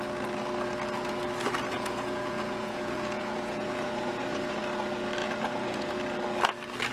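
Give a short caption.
Electric juicer motor running with a steady hum while it grinds chopped carrots and fruit.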